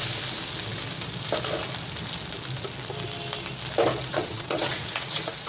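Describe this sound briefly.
Fried rice sizzling in a steel wok over a steady hiss, while a metal spatula stirs it. The spatula scrapes and knocks against the wok at irregular moments.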